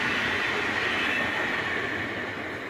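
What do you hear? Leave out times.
Steel wheels of a loaded grain train's hopper wagons rolling past on the rails, with a high steady tone over the rumble.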